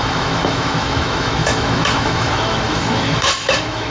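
Hammer striking an old rusty steel drive shaft: sharp metal-on-metal blows with a short ring, two in quick succession and then a louder pair about a second and a half later.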